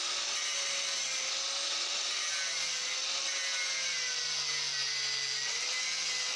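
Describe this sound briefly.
Electric angle grinder running at full speed just after switch-on, its cutting disc grinding through a thin iron strip. The motor whine wavers and sags at times as the disc is pressed into the metal.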